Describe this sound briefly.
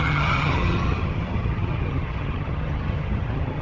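Town street traffic: motor vehicles passing, with a steady low rumble that swells as the nearer ones go by.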